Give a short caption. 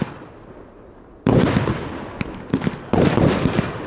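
Aerial fireworks going off.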